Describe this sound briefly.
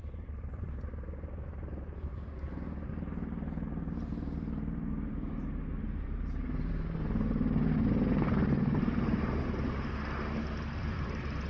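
AgustaWestland AW101 helicopter flying in and passing close.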